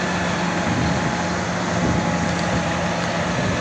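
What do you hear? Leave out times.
Valtra tractor's diesel engine running steadily at low speed.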